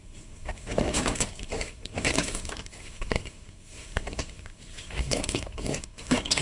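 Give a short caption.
'Cotton bread' (목화빵) slime squeezed and worked by hand, making a dense run of crackling and popping clicks, with louder, thicker spells of crunching several times along the way.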